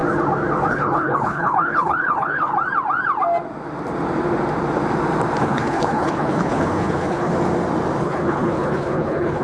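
Police car siren yelping in fast rising-and-falling sweeps, then cutting off suddenly about three seconds in, leaving the steady sound of the vehicle's engine and road noise.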